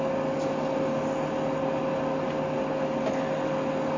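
A steady room hum with a faint held tone, with a few faint light ticks as fabric scraps are picked up and handled.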